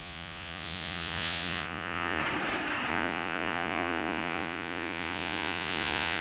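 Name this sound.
passenger train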